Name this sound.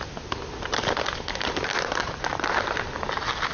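paper packet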